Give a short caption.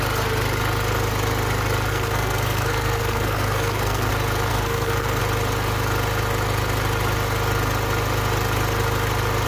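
The 18 hp Kohler engine of an Ariens Zoom 1840 zero-turn mower running steadily.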